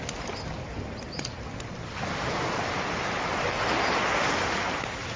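Ocean surf: a soft wash of wave noise that swells about one and a half seconds in and fades near the end, with a few faint clicks.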